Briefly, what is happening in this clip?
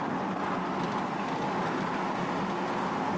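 A motor vehicle on the road: steady engine and road noise with a low drone.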